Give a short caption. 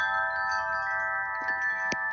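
Metal tube wind chime ringing, several tubes sounding together in long overlapping tones.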